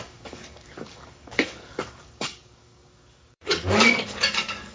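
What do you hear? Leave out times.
Metal clanks and knocks from a barrel wood stove's door and the foil-wrapped part being handled.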